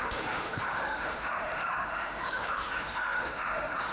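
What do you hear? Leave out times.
A pack of Porcelaine hounds and a beagle giving tongue on wild boar, many overlapping cries running on together.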